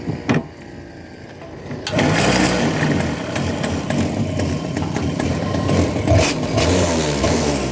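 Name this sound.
kart engine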